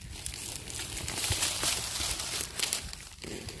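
Dry leaf litter rustling and crackling as a rotten log is rolled over on the forest floor.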